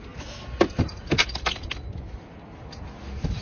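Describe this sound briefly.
Car keys jangling, with scattered sharp clicks and knocks from handling things in a car's driver's seat.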